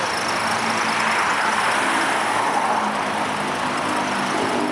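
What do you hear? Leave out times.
Street traffic.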